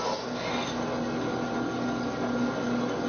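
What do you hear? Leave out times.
Bandsaw running with a steady motor hum while its blade trims a small wooden inlay plug.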